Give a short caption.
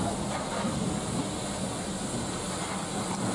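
LMS Jubilee class 4-6-0 steam locomotive 45699 Galatea giving off a steady hiss of steam, with faint voices behind it.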